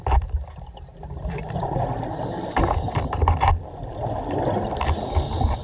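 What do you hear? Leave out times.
Scuba diver breathing through a regulator underwater.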